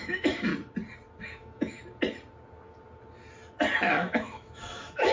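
An elderly man coughing repeatedly: a few short coughs, then two louder coughing fits about four seconds in and near the end.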